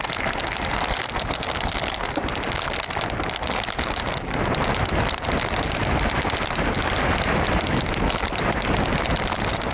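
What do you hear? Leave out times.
Mountain bike rolling over a rough farm track of gravel and broken tarmac, heard from an onboard camera: a dense, steady crackling rattle of the tyres on the loose surface.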